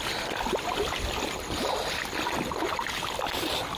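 Feet wading through a shallow rocky stream, with irregular splashes and sloshes of water. It cuts off suddenly near the end.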